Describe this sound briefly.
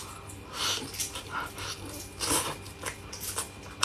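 Close-miked eating: a person biting, tearing and chewing braised meat off a bone, with irregular wet bites and smacks.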